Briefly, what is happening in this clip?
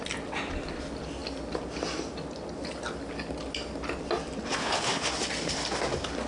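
Close-up eating.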